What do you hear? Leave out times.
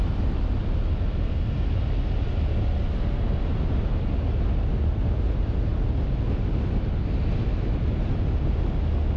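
Car driving.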